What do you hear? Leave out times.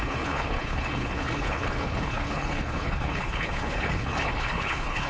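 Yamaha YBR125 motorcycle's single-cylinder 125 cc four-stroke engine running steadily while riding, with road and traffic noise around it.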